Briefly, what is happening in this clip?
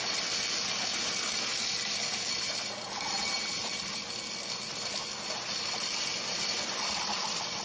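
A 25 hp industrial central vacuum sucking steel blast shot up a steel wand on a 3-inch hose: a steady rush of air with thin whistling tones, and the metal pellets rattling as they are drawn up the tube.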